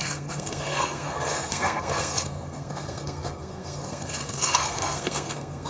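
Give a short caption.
Dry, gritty sand-cement mix being crushed and crumbled in bare hands, the loose grit pouring and trickling back onto a floor of more dry grit. The crunching and sifting comes in repeated surges as each handful is squeezed and let fall.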